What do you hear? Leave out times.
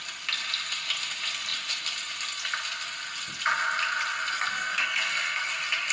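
Experimental ambient sound piece built from kitchen sounds (popping candy, a knife, a straw, altered kitchen utensils): a dense hissing, crackling wash like running water.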